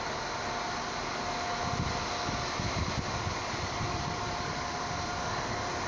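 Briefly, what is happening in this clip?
A train running on the rails.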